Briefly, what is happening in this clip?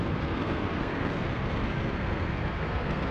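RS-25 liquid-hydrogen/liquid-oxygen rocket engine firing steadily during a ground test: a loud, continuous, even rush of exhaust noise with no breaks.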